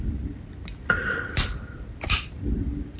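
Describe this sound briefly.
Flipper folding knife being flicked open and closed.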